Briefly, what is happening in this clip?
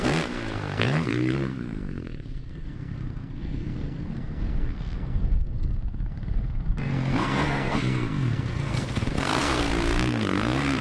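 Motocross dirt bikes on a track, their engines revving hard and backing off, with the pitch rising and falling through throttle and gear changes.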